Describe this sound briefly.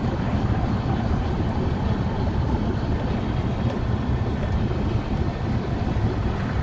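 Steady road and engine noise of a car driving along, heard from inside the cabin: an even low rumble with no sudden events.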